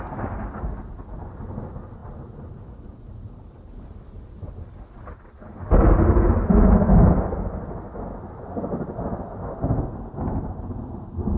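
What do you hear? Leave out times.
Thunder.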